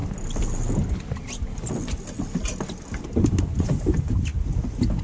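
Wind on the microphone and water slapping against a small fishing boat's hull, with scattered light clicks and taps.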